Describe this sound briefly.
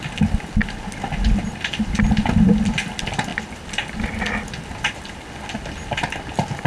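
Underwater sound of a rocky reef heard through a GoPro housing: a continuous crackle of short sharp clicks and pops.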